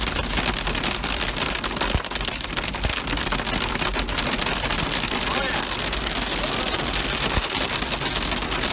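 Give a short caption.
Heavy rain pelting the roof and windshield of a moving car, heard from inside the cabin: a steady, dense patter over the low rumble of the car and its tyres on the wet road.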